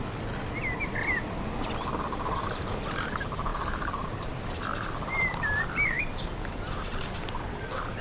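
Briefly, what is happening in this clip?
Wetland field recording of many birds calling at once: croaking calls and chirps, with a few whistled notes that slide up and down.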